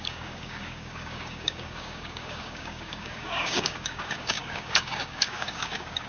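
Scattered light clicks of chopsticks against ceramic bowls and a clay pot, more frequent from about three and a half seconds in, over a steady low hum.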